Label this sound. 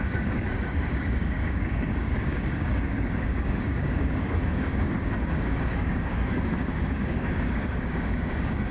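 freight train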